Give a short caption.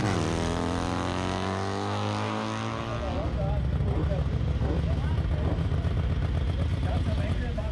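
Motorcycle engines revving and accelerating in eighth-mile sprint heats, the pitch climbing and falling as the bikes rev up and pull away, over a steady engine drone.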